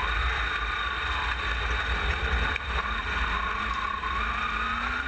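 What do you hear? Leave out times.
Wingless sprint car engine heard from onboard while racing on a dirt oval, its pitch rising and falling over and over as the throttle goes on and off through the turns, over a steady low rumble.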